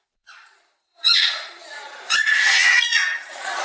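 Baby vocalizing in short, pitched calls, starting after about a second of quiet, with one sharp knock a little past halfway.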